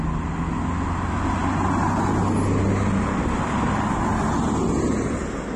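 A car driving past close by on a busy road: tyre and engine noise swells to its loudest around two to three seconds in, then eases off, over steady traffic noise.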